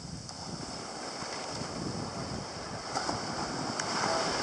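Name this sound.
ocean waves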